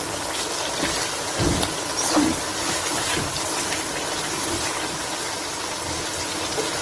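Lamb curry sizzling in a nonstick wok with a steady hiss while a silicone spatula stirs it, with a few soft scrapes.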